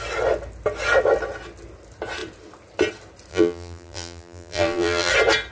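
A spatula scraping a thick, wet seasoning mixture out of a metal pan into a pot of soup, with about six sharp knocks of the spatula against the pan.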